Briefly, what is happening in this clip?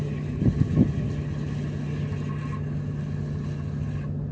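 Boat engine running with a steady low hum.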